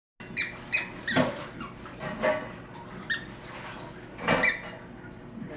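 Excited pet dog making a string of short, high-pitched squeaks in irregular bursts, starting about half a second in, while gripping a plush toy in its mouth.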